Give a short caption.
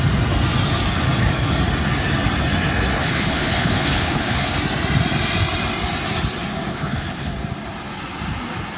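GWR King class 4-6-0 steam locomotive No. 6023 moving off slowly.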